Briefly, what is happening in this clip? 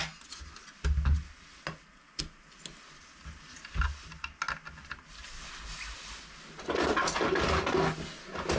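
Handling noise on a workbench: a cable being moved and a bench power supply being set down on the work mat, heard as irregular knocks, rustles and clatters.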